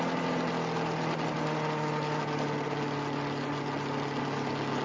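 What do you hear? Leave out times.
Yamaha motorcycle engine running hard around a track, its pitch sweeping down and up as the revs change through corners.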